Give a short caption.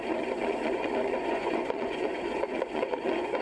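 Towed hay rake rattling steadily as its tine reel turns and the frame jolts over the field, with a tractor engine running under it.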